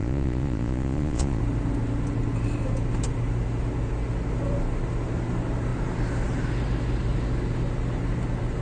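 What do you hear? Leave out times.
Steady engine hum and tyre and road noise heard inside a car's cabin while cruising at motorway speed.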